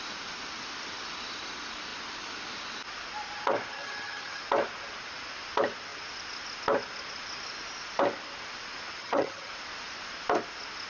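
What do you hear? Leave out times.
Wooden mallet striking a timber beam of a log frame again and again, about two dozen blows.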